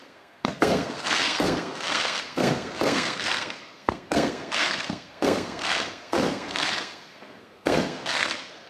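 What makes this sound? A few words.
firework cake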